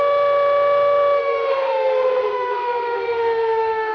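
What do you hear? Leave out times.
Wartime air-raid siren sounding the rising and falling wail of the alert warning.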